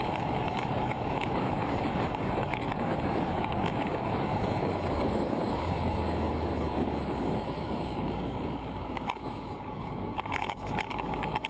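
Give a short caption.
Steady, loud wind rush on the microphone of a camera moving along a road, with a low hum underneath that drops in pitch a couple of times.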